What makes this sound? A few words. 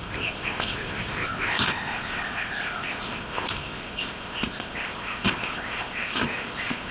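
hoe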